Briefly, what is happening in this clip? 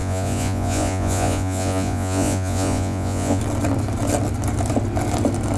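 Wire whisk stirring an egg and cornflour mixture in a stainless steel bowl, quick steady strokes clicking and scraping against the metal, over a low steady hum.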